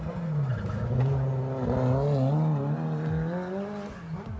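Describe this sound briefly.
Race car engine revving hard through a hillclimb bend as the car drives past, its pitch dipping and climbing again several times as the throttle comes off and back on.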